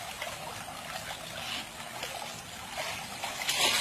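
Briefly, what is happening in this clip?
Swimming-pool water splashing and lapping as a toddler paddles through it.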